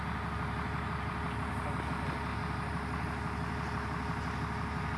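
Hitachi EX220 excavator's diesel engine running steadily.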